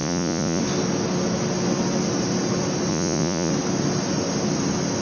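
Handheld propane torch burning with a steady hiss, its flame held on a thick plastic panel to heat and soften it.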